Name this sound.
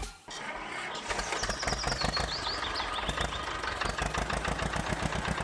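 tractor engine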